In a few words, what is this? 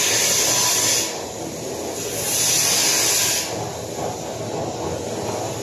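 spray can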